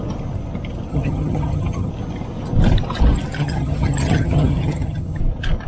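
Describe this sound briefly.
Car driving slowly on a gravel road, heard from inside the cabin: a low tyre rumble with frequent clicks and rattles.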